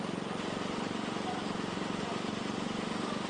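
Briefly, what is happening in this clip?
Diesel engines of heavy construction machinery, the cranes at a river work site, running steadily: an even engine hum with no break or change in pitch.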